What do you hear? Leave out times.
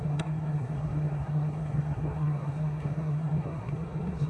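Car cabin noise while driving: a steady low engine and road hum heard from inside the car, with a few faint clicks.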